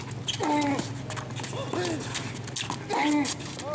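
Tennis ball struck back and forth in a rally on a hard court: several sharp racquet hits and ball bounces, with short arched pitched sounds in between.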